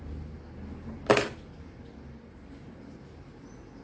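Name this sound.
glue gun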